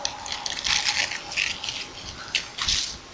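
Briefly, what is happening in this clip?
Plastic-wrapped pads being handled and packed: irregular rustling and crinkling of the wrappers, with a few light clicks.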